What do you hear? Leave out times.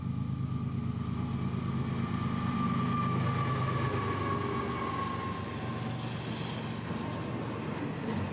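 A single Union Pacific diesel locomotive leading a double-stack intermodal train, its engine drone growing steadily louder as it approaches.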